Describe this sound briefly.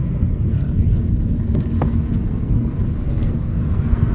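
Wind rumbling on an action camera's microphone, with water sounds around a kayak.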